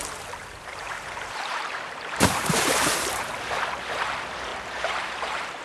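Rushing, splashing water in two surges: the second starts suddenly about two seconds in, then the noise thins and fades near the end.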